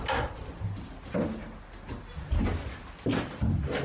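A goat and a person coming in through a door: half a dozen irregular knocks and thumps, the sounds of hooves, footsteps and the door.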